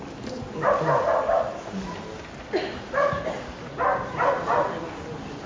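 Speech in short, separated phrases with pauses between them, heard through a lecture microphone.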